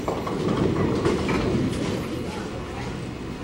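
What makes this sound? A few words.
bowling ball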